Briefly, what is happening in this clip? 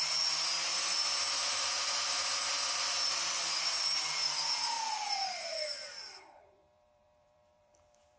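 Four ducted propeller fans driven by 980KV brushless drone motors with 6040 propellers, run under potentiometer control.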